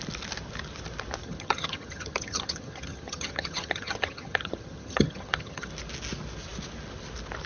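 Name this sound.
dog chewing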